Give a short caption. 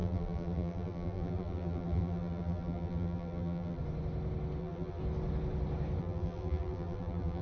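KiHa 40 diesel railcar running along the line, its engine droning steadily under a constant whine, with a few faint clicks.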